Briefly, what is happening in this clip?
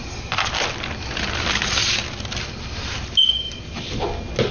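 Plastic bubble wrap rustling and crinkling as it is handled and peeled away from wet acrylic paint on a canvas.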